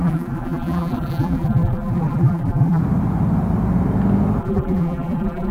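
Steady low hum of motor traffic.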